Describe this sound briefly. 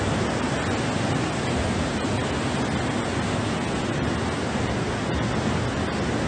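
Muddy water rushing out of a dam gate opened after years of storage and pouring down a rock face in a steady, heavy torrent, the first flush carrying built-up mud.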